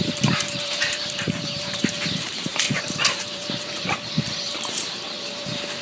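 A corgi close by, making short, irregular sounds mixed with small clicks.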